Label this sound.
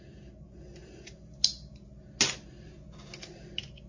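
snap charms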